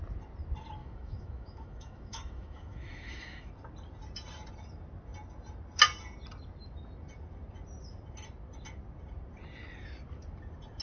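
Small metal clicks and ticks of needle-nose pliers and a thin governor spring against the engine's governor arm and throttle linkage as the spring is being hooked on, with one sharp, louder click about six seconds in.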